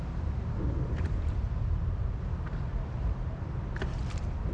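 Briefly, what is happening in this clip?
Kayak moving on a lake: water lapping at the hull over a steady low rumble.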